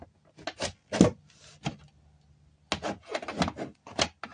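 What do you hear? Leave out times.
Irregular clicks and light knocks of a hand screwdriver turning out screws in a flat-screen TV's plastic back cover.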